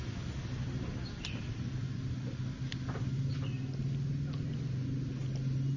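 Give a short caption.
Steady low rumble of a motor vehicle engine running, with a few light clinks of a metal spoon against the bowl.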